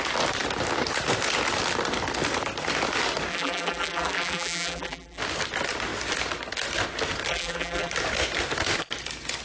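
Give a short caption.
Wrapping paper crinkling and rustling as it is folded and creased around a small gift box.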